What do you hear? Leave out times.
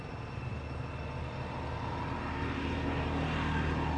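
Motor traffic.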